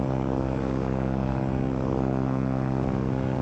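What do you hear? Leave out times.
Biplane's piston engine and propeller running steadily in flight, heard with the rush of wind over the wing-mounted microphone.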